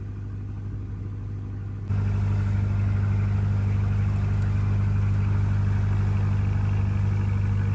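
Fishing boat's engine running steadily with a low hum; about two seconds in it suddenly gets louder and holds there.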